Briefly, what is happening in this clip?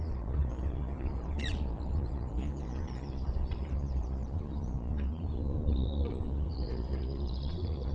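Outdoor lakeside ambience.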